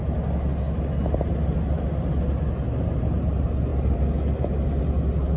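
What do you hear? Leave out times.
City transit bus engines running, a steady low rumble that grows gradually louder as a bus moves in close.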